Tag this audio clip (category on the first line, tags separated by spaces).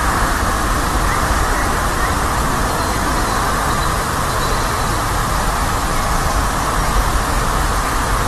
Soundscapes > Nature
alice-holt-forest phenological-recording nature field-recording raspberry-pi meadow natural-soundscape soundscape